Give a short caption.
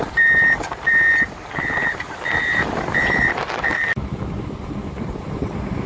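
Heavy earthmoving machines, a crawler bulldozer and a Cat M316 wheeled excavator, running with diesel engine noise and scattered knocks.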